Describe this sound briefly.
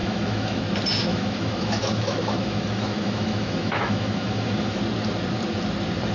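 Eggs and chopped garlic frying in oil in a pan, a steady sizzle over a low hum, with a few short clinks and taps of a jar and spatula against the pan and counter.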